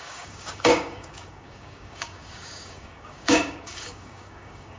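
Two sharp knocks, about two and a half seconds apart, over a quiet background.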